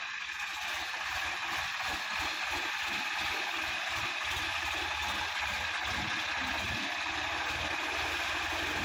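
Sonalika DI-50 RX tractor's diesel engine running under load as it drives through flooded, muddy paddy and climbs onto the bank, with water churning around the tyres. The low end throbs unevenly in the middle of the stretch, and the sound grows a little louder near the end.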